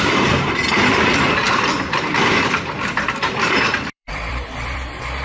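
Crawler excavator clanking and rattling as it travels on a concrete road, with dense irregular metallic knocks. About four seconds in this cuts off and a quieter, steady low diesel engine hum follows.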